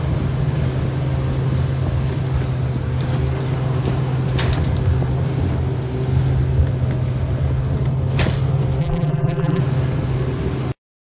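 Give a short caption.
Outboard motor of a small open boat running steadily at cruising speed, with water rushing along the hull and a few sharp knocks.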